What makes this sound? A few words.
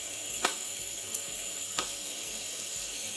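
spoon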